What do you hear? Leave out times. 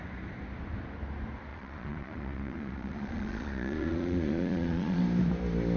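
Road traffic with a steady low rumble.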